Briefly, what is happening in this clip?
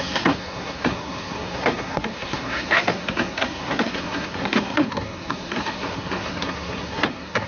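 Irregular clicks and light knocks as an aftermarket front grille is handled and clipped into the bumper.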